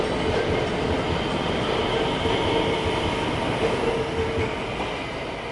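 JR West 225 series electric train running along a station platform: steady wheel and rail rumble with a motor whine held on one pitch, easing slightly near the end.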